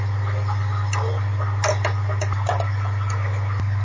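Scattered light clicks and taps from hands working small plastic candy-kit packets and a plastic tray, over a steady low electrical hum.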